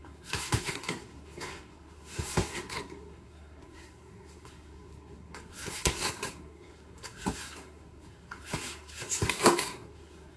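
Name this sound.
punching bag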